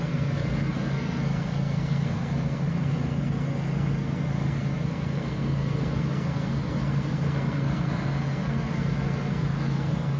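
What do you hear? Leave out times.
A steady low mechanical hum with a faint higher whine over it, like a motor or fan running.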